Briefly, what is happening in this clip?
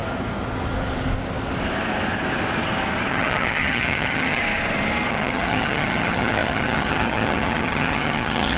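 Steady drone of ship engines and machinery, with several held whining tones over a low rumble.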